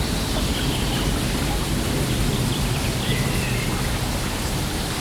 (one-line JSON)
{"title": "Central Park, Helsingfors, Finland - Stream in the midsummer morning", "date": "2020-06-19 08:40:00", "description": "Ambient field recording for Central Park Archives project 2020.\nRecorded with Zoom H4n.", "latitude": "60.23", "longitude": "24.91", "altitude": "27", "timezone": "Europe/Helsinki"}